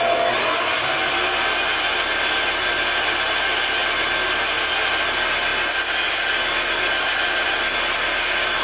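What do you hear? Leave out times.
Grizzly mini lathe running steadily, with a steady motor whine, while abrasive paper is held against a spinning brass ring, adding a continuous sanding hiss.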